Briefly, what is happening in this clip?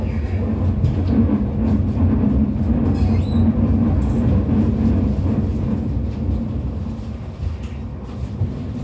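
Electric commuter train heard from inside the carriage: a steady low rumble and rolling noise of wheels on track.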